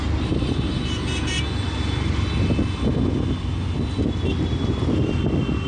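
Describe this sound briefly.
Road traffic heard from inside an open auto-rickshaw: the rickshaw's small engine runs steadily underneath, and vehicle horns honk several times.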